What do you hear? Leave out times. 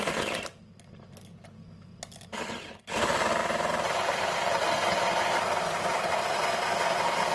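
Electric hand mixer whipping instant coffee into foam.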